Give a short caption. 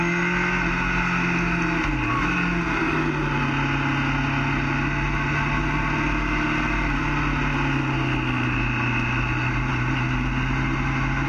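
A 2007 Yamaha FZ6's inline-four engine heard from on board at steady part throttle through bends, its pitch rising and falling gently.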